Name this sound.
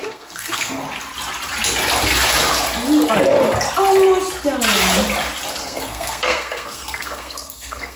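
bath water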